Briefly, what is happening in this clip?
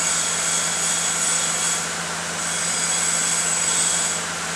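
Steady machine noise: an even hiss with a high whine and a low hum.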